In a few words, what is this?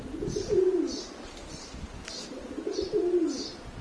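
dove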